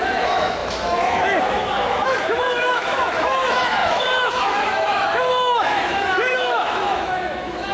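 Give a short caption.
Wrestling shoes squeaking on the mat again and again as the wrestlers scramble, in a short chirp after chirp, over voices echoing in a gym.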